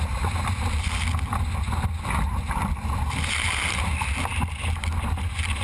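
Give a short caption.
Wind buffeting the microphone of a GoPro on a Solo sailing dinghy under way, over a steady rush and slap of water along the hull.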